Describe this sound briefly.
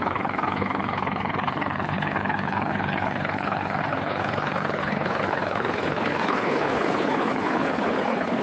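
CH-53E Super Stallion heavy-lift helicopter running close by, with the steady low beat of its rotor and turbine engines.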